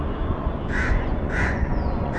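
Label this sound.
crow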